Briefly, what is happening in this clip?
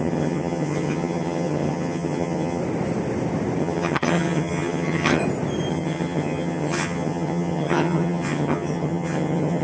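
Diesel locomotive engine running steadily, close up, while it is brought up to a passenger coach for coupling.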